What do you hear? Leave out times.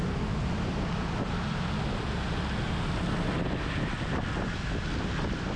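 Steady wind rush on the microphone of a motor scooter riding along a wet road, with the scooter's engine and the hiss of tyres on wet pavement under it.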